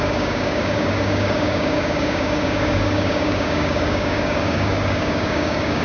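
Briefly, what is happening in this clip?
High-speed multi-needle quilting machine running continuously, a steady mechanical hum with a constant pitch.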